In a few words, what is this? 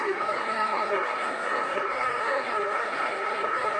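cutting machine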